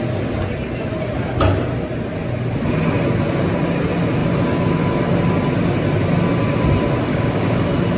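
A tractor engine running steadily while a tipping trailer's raised body empties sugar beet, the beet sliding and tumbling onto a pile on a concrete floor. One sharp knock about one and a half seconds in.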